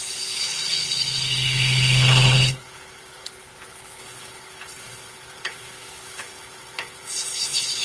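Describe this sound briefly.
A turning gouge cutting into a spinning wood-and-resin bowl on a lathe.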